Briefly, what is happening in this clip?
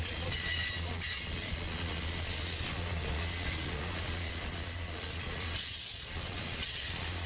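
Freight cars of a loaded rail train rolling slowly through a sharp curve, with a steady low rumble and thin, high wheel squeal against the rails.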